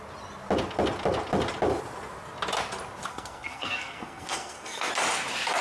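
Five quick knocks on a door, then the door being opened and closed, with a loud thud near the end.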